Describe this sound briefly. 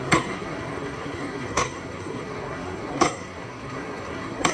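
Axe chopping into the base of a poplar trunk.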